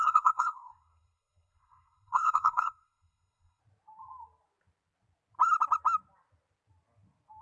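Zebra dove (perkutut) cooing: three loud bursts of quick staccato notes, each of four or five notes, about two to three seconds apart, with softer single coos between them.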